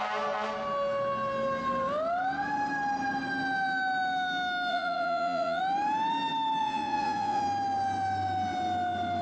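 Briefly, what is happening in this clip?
Traffic and engine rumble.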